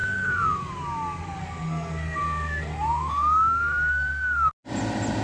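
A wailing siren rises and falls twice over the low steady running of a heavy truck's engine as it climbs a steep dirt slope. The sound cuts off abruptly just before four and a half seconds in, and a different vehicle engine sound follows.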